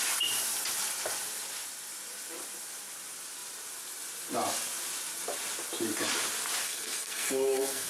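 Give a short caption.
Lamb karahi sizzling in a metal pan over a gas flame while a spatula stirs it, with scraping and knocking against the pan's sides.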